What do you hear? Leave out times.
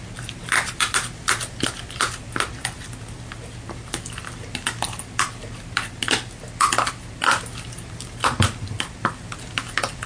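Metal spoon stirring glue and liquid starch in a small plastic cup: irregular clicks and taps of the spoon against the cup as the slime mixture is mixed.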